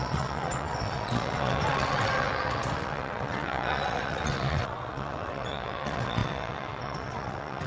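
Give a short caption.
Indoor volleyball play in a large gym: sharp smacks of hands on the ball and balls bouncing on the hardwood floor, mixed with players' shouts and chatter that echo through the hall.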